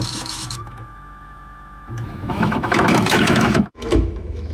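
VHS video cassette recorder mechanism: a steady rewind whir that stops about half a second in, then, after a short pause, the motor and gears clatter as the cassette is ejected, with a couple of sharp clicks near the end.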